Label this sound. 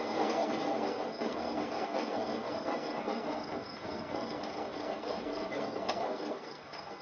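motorcar engine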